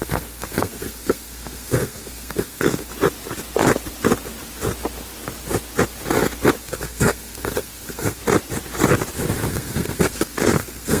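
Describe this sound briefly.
White-ink pen writing on black paper.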